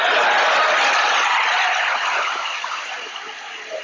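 A large audience applauding and cheering, with some voices calling out, loud at first and slowly dying down in the second half.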